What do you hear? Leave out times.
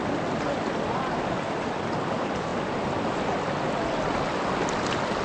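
A fast, clear creek rushing steadily over rocks and around boulders.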